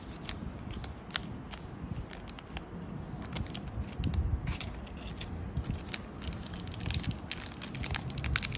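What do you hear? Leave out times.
A foil snack wrapper crinkling and tearing as it is opened by hand, with paper rustling.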